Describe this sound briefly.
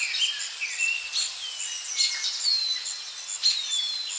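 Several songbirds chirping and singing at once, many short falling chirps and trills overlapping throughout, over a steady high-pitched tone.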